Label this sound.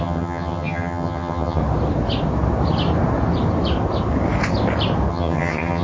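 bird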